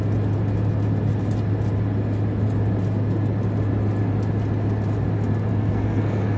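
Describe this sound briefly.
Jet airliner cabin noise in cruise flight: a loud, steady rush of engine and airflow noise with a strong low hum and a faint steady high whine.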